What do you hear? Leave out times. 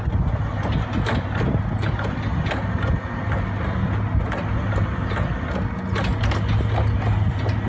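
Yale ERP040 electric forklift working.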